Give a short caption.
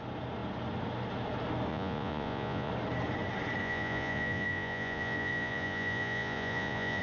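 Metal lathe running as it turns down a valve stem between centres. A steady high-pitched squeal from the cut comes and goes in three long spells over the lathe's running sound.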